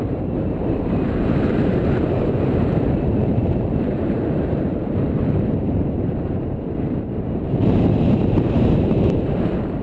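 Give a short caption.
Wind rushing over the camera's microphone in paraglider flight.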